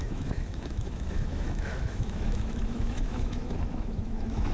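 Mountain bike tyres rolling over concrete, with wind buffeting the GoPro's microphone: a steady low rushing noise.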